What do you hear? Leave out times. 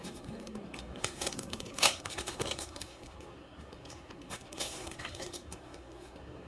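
Clear plastic sticker packaging and paper sheets crinkling and rustling as they are handled and opened, in two bouts of scattered crackles.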